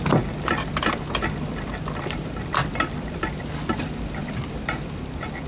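Scattered light clicks and ticks, several a second at first and thinning out toward the end, from a small brass Heron steam engine running while its fuel jar and lighter are handled beside it.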